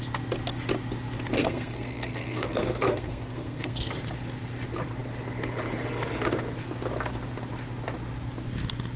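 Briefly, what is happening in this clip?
Plastic toy tram and trolleybus being handled: scattered small plastic clicks and rattles over a steady low hum.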